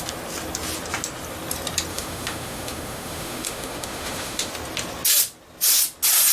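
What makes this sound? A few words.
air blow gun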